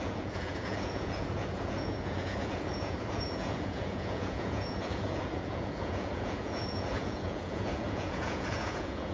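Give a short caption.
Long freight train crossing a steel truss bridge: a steady rumble of wagon wheels on the rails that does not change. Short high squeaks come and go over it.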